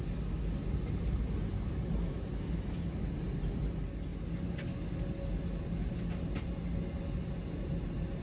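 Steady low rumble of an Airbus A321's cabin on the ground just before takeoff: engine and air-conditioning noise with a faint high whine, and a few faint clicks midway.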